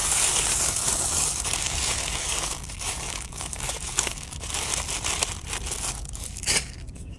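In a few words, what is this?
plastic bag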